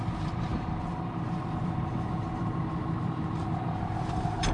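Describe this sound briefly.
John Deere 6155R tractor's six-cylinder diesel running steadily at idle, with a few knocks and clicks from the baler's cover and net wrap being handled.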